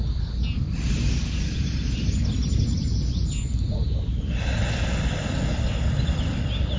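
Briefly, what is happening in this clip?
Slow, deep breaths, drawn in through the nose and let out through the mouth as a breathy hiss, over a steady low rumble.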